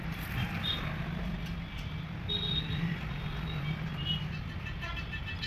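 A motor vehicle's engine running close by, a steady low hum, with a few short faint high-pitched blips over it.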